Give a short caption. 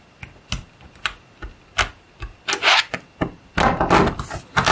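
Dozens of small magnetic balls clicking and rattling as fingers push, pull apart and reshape a block of them, with a plastic card pressed between the rows to split off layers. The clicks come in short bursts of rapid ticks with silent gaps between them.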